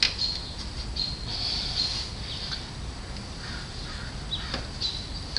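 Small birds chirping in the background, short high notes repeating, with a few light clicks about half a second in and again near the end.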